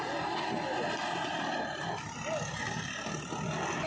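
Diesel tractor engine working under load as it pulls a fully loaded trolley over rough ground, its pitch briefly rising and falling a few times and growing louder near the end.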